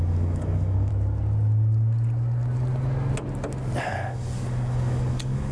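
A steady low machine hum, stepping up in pitch about one and a half seconds in. A short rush of noise comes about three and a half seconds in.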